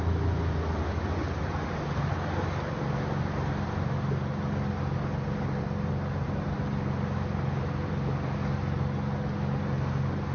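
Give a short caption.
Boat engine running with a steady low hum, under wind and water noise.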